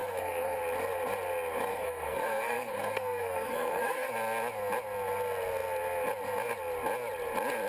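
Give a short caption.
Honda CR125 two-stroke single-cylinder dirt bike engine being ridden hard, revving up and down as the throttle opens and closes, heard close up from the handlebars.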